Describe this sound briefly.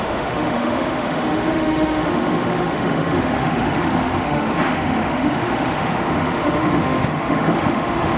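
Belt-driven metal shaper started up in a line-shaft shop.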